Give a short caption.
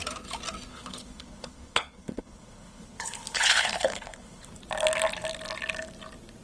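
A wire whisk stirring egg yolks, sugar and hot vanilla milk in a glass bowl, with liquid splashing and the whisk clicking steadily against the glass.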